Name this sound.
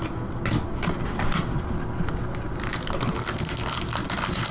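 card pack wrapper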